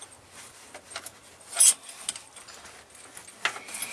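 Metal clinks and scrapes from hand work on the opened gearbox of a T-40AM tractor, with one loud sharp clank about one and a half seconds in and a quick run of clinks near the end.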